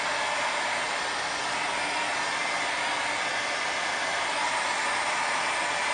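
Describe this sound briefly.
Small handheld hair dryer running steadily, a constant rush of blown air with a faint steady whine, drying a fresh coat of photo emulsion on a silkscreen.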